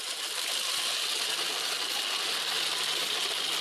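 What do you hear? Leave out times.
Electric drive motor and 3D-printed gearboxes of a homemade 1/6-scale RC ZIS-5B truck whining as it drives over grass.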